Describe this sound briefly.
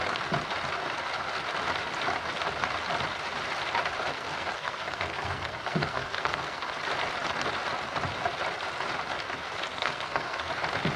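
Steady rain falling, with scattered louder drops or drips landing now and then.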